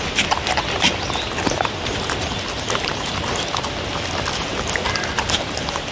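Two dogs licking and chewing food off a paper plate, making irregular wet smacks and clicks, with one sharper click about a second in.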